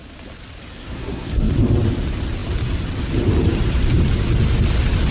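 Thunderstorm: low rumbling thunder over steady rain, fading in from silence and swelling about one and a half seconds in.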